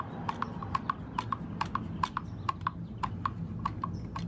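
Ratchet wrench clicking in quick short strokes, about five clicks a second, as a bolt at the shifter shaft support is worked in a cramped spot behind the step bar.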